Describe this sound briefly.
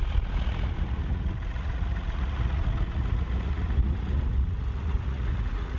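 Diesel tractor engines working under ploughing load. First a Bukh 452 diesel runs with an uneven, fluctuating level.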